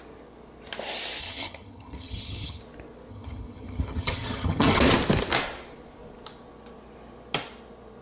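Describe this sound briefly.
Handling noise from a cardboard fireworks box being moved and turned over on a wooden table: several bursts of rustling with knocks and clicks.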